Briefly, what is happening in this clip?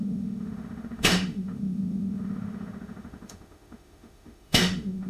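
Three sharp metallic bangs on a hydraulic torque-testing rig holding a steel combination wrench.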